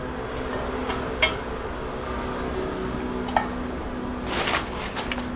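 Light clicks and knocks of small hard objects being handled and set against each other, the sharpest about a second in, then paper wrapping rustling near the end, over a faint steady hum.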